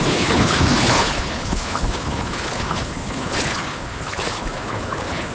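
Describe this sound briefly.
Rough ocean surf breaking on a sandy beach.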